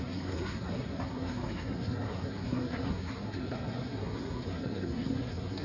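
Steady low rushing noise with no break, with a few faint clicks over it.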